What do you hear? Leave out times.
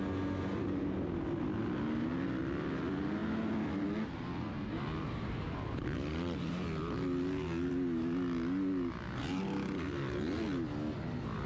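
Motocross bike engines racing at full throttle. The rider's own bike revs hard, its pitch climbing and dropping over and over through gear changes and throttle chops, with other bikes running close by.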